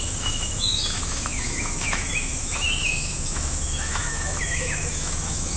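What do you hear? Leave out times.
Cicadas droning in a steady, high-pitched chorus. Short high notes ring out above it now and then in small clusters.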